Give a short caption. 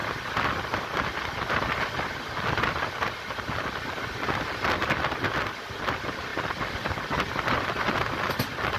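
A train running along the track, heard from inside the coach: a steady rushing noise with the rumble of the wheels on the rails.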